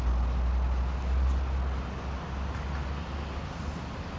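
Wind buffeting a clip-on microphone outdoors: a low, uneven rumble that eases after about two seconds.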